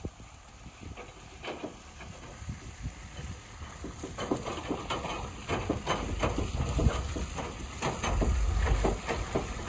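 Truck engine running as the truck is backed into position, with many short crackles throughout and a low rumble that grows louder in the second half.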